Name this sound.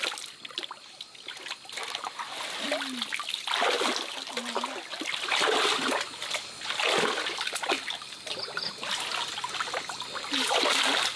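water splashing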